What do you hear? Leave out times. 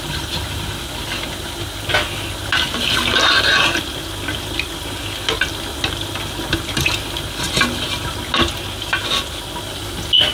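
A spoon stirring meat in a metal pot of broth: liquid sloshing and squelching, with irregular sharp knocks of the spoon against the pot.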